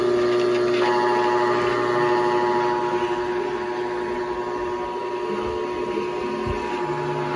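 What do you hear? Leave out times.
Emergency Alert System attention signal: the steady two-tone alert tone (853 and 960 Hz) playing from a broadcast radio over hiss.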